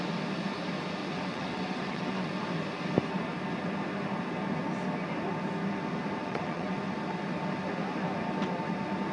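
Steady cabin noise inside a Boeing 757 taxiing onto the runway, engines at low thrust with a constant hum. A single sharp click comes a little under three and a half seconds in.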